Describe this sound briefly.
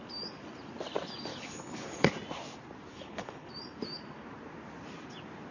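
Small birds chirping on and off.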